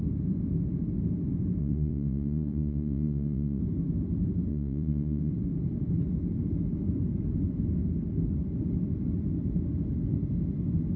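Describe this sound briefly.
Cabin noise inside a Boeing 757-300 climbing out just after takeoff: the jet engines and the rushing air make a steady, low rumble that does not change.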